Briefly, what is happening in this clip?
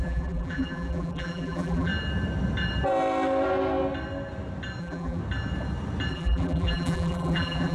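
Union Pacific diesel locomotive sounding its multi-chime air horn.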